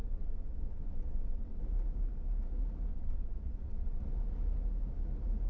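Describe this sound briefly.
Car driving along a backroad: a steady low rumble of road and engine noise.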